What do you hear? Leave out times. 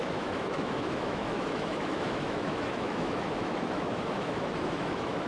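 Small rocky creek running over stones and riffles.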